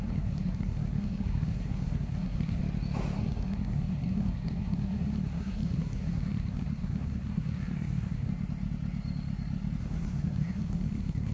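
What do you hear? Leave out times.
Kawasaki Z900's 948 cc inline-four engine idling steadily through an aftermarket Akrapovic exhaust, with no revving.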